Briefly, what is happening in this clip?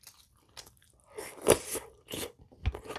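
Close-up chewing of pork kimchi stew and rice, with crunching and wet mouth clicks.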